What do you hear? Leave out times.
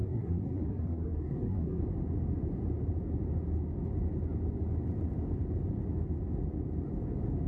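Airbus A321 cabin noise during the climb after takeoff: the engines at climb power and the rushing air make a loud, steady, deep noise with no let-up.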